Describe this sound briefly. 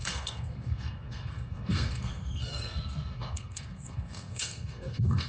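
A metal scriber scratching a mark into a red metal ring held against a small steel square.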